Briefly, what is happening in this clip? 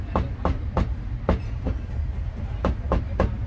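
Cleaver chopping roast meat on a chopping block.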